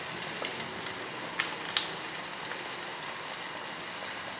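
A steady low hiss, with two small clicks about one and a half and two seconds in.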